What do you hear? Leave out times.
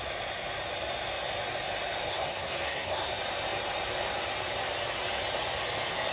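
Boiling water being run off for the pot.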